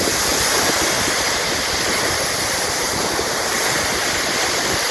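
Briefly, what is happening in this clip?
Wind-driven waves breaking and washing onto a stony lakeshore, rising and falling in slow swells.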